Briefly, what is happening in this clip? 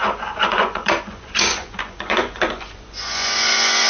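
Handling knocks and clicks as a workpiece is set in a milling machine vise.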